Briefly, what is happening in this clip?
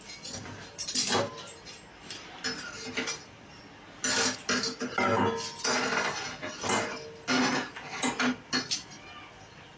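Stainless steel kitchenware clanking against a steel pan on a gas stove: a dozen or so separate sharp knocks and clinks, some ringing briefly.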